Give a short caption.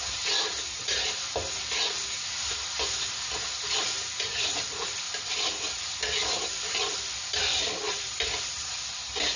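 Ground spice paste sizzling in hot oil in a wok, stirred with a metal spatula that scrapes and taps against the pan in irregular clicks over a steady hiss.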